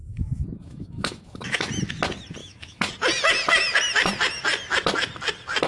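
Axe chopping wood: a sharp strike about a second in and a couple more after it. From about halfway, a rapid run of knocks comes with a high, wavering pitched sound over it.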